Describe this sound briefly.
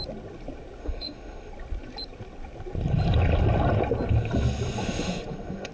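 A scuba diver breathing through a regulator underwater: each breath is a surge of exhaled bubbles rumbling and gurgling.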